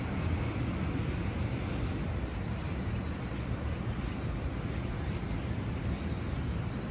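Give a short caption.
Insects, crickets or similar, trilling steadily and high over a steady low rumble of outdoor ambience.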